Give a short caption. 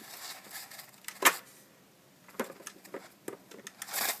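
Hamster digging and rolling in a plastic tray of bath sand: a run of dry scratches and ticks.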